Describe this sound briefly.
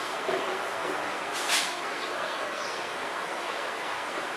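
A marker writing on a whiteboard, with faint scratchy strokes and a couple of sharp taps, over a steady background hiss.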